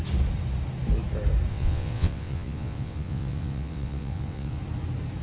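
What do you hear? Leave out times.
Steady low rumble of airport apron noise heard through a terminal window.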